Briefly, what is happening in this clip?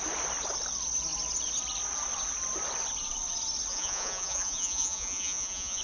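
Forest ambience of a continuous high-pitched chorus of crickets.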